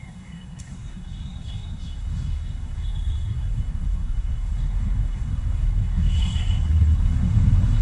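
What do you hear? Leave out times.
Low rumble of traffic crossing the concrete road bridge overhead. It dies down.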